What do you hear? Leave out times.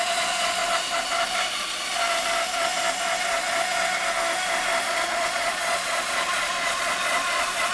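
A band saw running with its blade cutting lengthwise through a wide hardwood board in a resaw: a steady whine over the hiss of the cut, dipping briefly a few times as the feed eases.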